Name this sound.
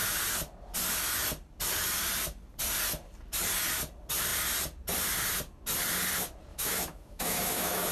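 spray gun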